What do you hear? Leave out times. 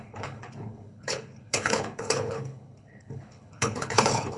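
Flat metal spatula stirring and scraping cooked semolina around a wok, in irregular bursts of scrapes and clacks against the pan.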